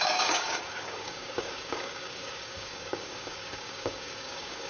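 Tomato and onion sauce sizzling in a pot while a wooden spoon stirs in tomato paste. The sizzle is loudest for the first second, then settles to a steady hiss, with the spoon knocking lightly against the pot a few times.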